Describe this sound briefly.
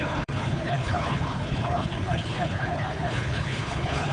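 Men's voices talking, untranscribed, over a steady low rumble of street traffic and idling vehicle engines.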